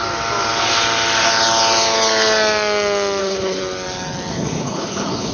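Large-scale radio-controlled propeller warbird making a fast low pass: the engine and propeller drone drops in pitch as it goes by. A rougher rushing noise follows near the end.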